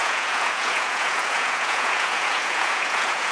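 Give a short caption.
Large audience applauding in a hall, one long, steady spell of clapping that does not let up.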